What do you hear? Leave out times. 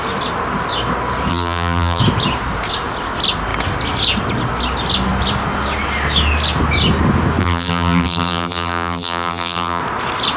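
House sparrows chirping: a busy, continuous stream of short, high chirps in quick succession.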